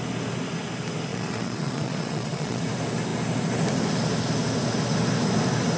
Pacific Heights, San Francisco, CA, USA - burning up!
A recording of a old heater, dank grubby basement/inlaw apt. low heating ducts everywhere... the film "Brazil"/ small space/ iphone app/ getting ready to leave for school/ inside the actual unit vent close to flames.
26 September, 07:34